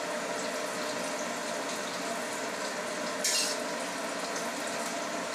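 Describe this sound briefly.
Tomato sauce sizzling in a wok on a gas stove.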